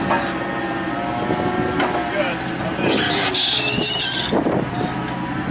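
CAT forklift engine running steadily while it handles a heavy pallet load, with a high squealing scrape from about two and a half seconds in lasting over a second.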